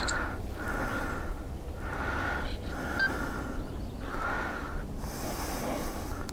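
Electric bike hub motor whining faintly as it spins on throttle with no load. The whine holds one high pitch and drops out briefly about once a second.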